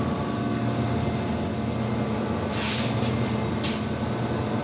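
Steady low machine hum with a few low steady tones, and two brief soft hisses about three and four seconds in.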